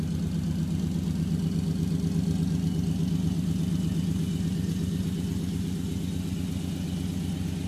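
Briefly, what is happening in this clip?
A 2008 Dodge Ram 1500's supercharged 5.7 Hemi V8, fitted with long-tube headers and Magnaflow dual exhaust with an H-pipe, being started. Two short beeps come first.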